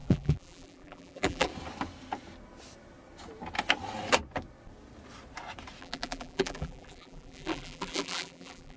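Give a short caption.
Irregular sharp clicks of buttons and knobs being pressed on a Hongqi LS7's rear-seat climate and media control panel, over a steady background hum.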